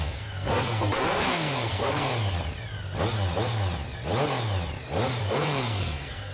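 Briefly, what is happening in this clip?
Triumph Speed Triple 1050's three-cylinder engine revved in a run of quick throttle blips, each rising and falling in pitch.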